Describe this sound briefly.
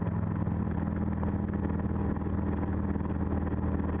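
Calidus gyroplane's engine throttled back to idle during a power-off gliding descent, heard from inside the enclosed cockpit: a steady low drone with some airflow noise.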